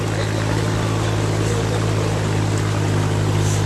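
Water rushing and splashing over rocks into a pool, over a steady low mechanical hum.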